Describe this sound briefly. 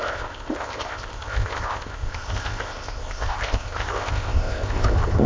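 Wind buffeting an outdoor camera microphone as a rumbling, gusting noise.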